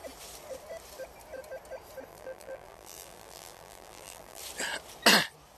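Handheld metal-detecting pinpointer giving a quick run of short beeps, about four to five a second, as it is held over a buried target, stopping about three seconds in. A loud brief noise follows about five seconds in.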